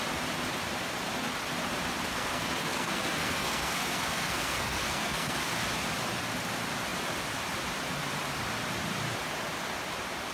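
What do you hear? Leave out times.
Typhoon downpour with strong wind through the trees.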